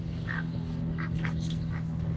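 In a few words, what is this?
duck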